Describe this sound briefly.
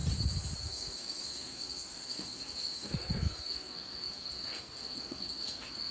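Crickets trilling steadily in a high, unbroken chorus.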